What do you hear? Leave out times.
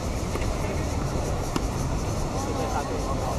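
Steady low outdoor rumble with faint, distant voices coming and going, and a few sharp knocks scattered through it.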